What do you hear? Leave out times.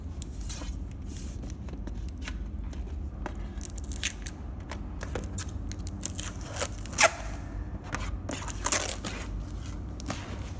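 Plastic wrapping being torn and crinkled in irregular crackling bursts as a metal cookie tin is unwrapped and opened.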